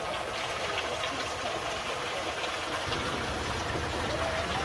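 Pontoon boat cruising on a lake: a steady rush of water along the hull mixed with wind, with the motor running underneath.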